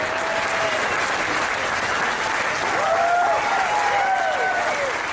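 Large audience applauding in a standing ovation, with whoops and cheering voices rising over the clapping about three seconds in.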